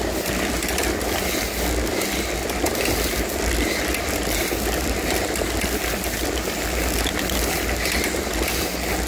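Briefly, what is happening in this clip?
Bicycle rolling fast downhill on a paved road: a steady rush of wind and tyre noise, with scattered light ticks and rattles from the bike.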